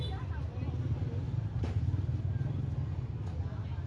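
Busy street-market ambience: a steady rumble of motorbike engines with people talking in the background, and a single sharp click about two seconds in.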